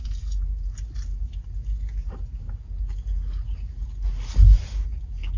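A person biting into and chewing a mouthful of a soft egg-and-carnitas wrap close to the microphone, with small wet clicks over a steady low rumble. About four and a half seconds in there is a brief, louder rush of noise.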